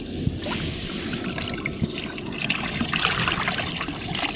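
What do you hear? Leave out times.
Water pouring and trickling from the open end of a PVC-pipe fish trap into a plastic basket.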